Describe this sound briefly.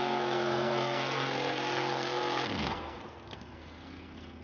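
Mud-racing pickup truck's engine held at high revs for a long run with small pitch wobbles.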